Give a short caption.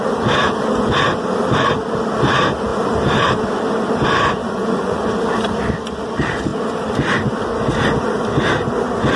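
Swarm of wild bees buzzing steadily around their opened nest.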